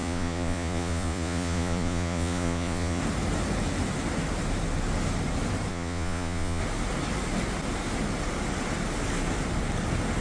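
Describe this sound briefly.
A passenger ferry's churning stern wake and engines under way: a steady rush of water over a low rumble, with wind buffeting the microphone.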